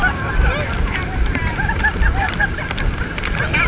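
A flock of birds calling: many short, arching calls overlapping one another, faint, over a low rumble.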